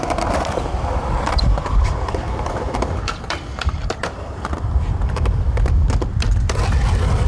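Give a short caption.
Skateboard wheels rolling on smooth concrete, with sharp clacks of the board popping and landing on tricks.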